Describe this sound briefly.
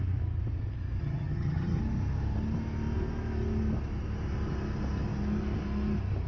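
Quad (ATV) engine running steadily as the quad is ridden, its note rising and falling a little with the throttle.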